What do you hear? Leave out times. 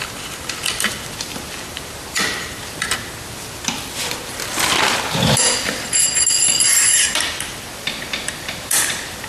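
Irregular clicks, knocks and clinks of metal hand tools and parts being handled.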